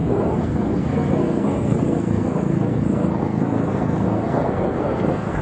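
Inline skate wheels rolling on asphalt, with wind on the microphone: a steady, low rumbling noise.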